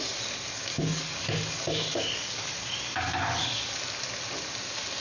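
Soaked rice being tipped from a plastic bowl into a pot of simmering gravy and spread with a plastic spatula: four sharp knocks against the pot in the first few seconds, over a steady low sizzle.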